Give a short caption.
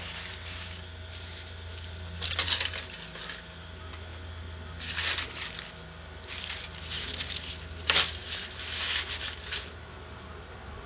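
Bamboo leaves being handled, rustling and crinkling in short irregular bursts, over a steady low hum.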